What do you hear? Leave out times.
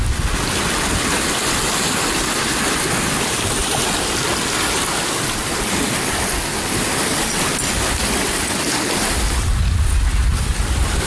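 Sea waves washing over a rocky, pebbly shore, with wind rumbling on the microphone.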